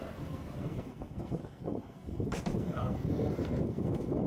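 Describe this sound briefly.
BMX bike tyres rolling across a ramp's surface.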